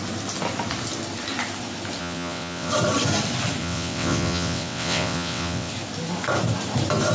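Battered food frying in hot oil in a wok, a steady sizzle, while a slotted metal spatula stirs through it, scraping the wok several times.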